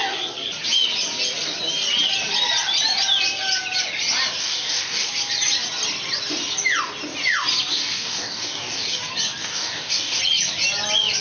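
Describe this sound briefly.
A flock of birds.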